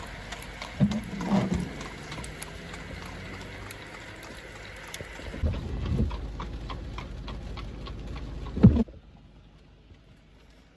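Hooves of a horse pulling a buggy clip-clopping on wet pavement over steady rain and road hiss. The sound drops away suddenly near the end.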